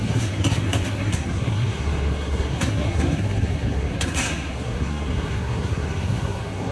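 Steady low rumble of road traffic and engines, with several sharp metallic clinks over it, the clearest about three and four seconds in.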